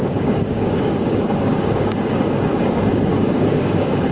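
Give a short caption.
Punni Grain Cruiser combine harvester running under load while harvesting wheat, its engine and threshing and straw-making machinery making a heavy, steady noise.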